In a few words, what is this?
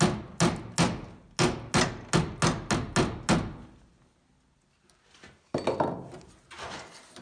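hammer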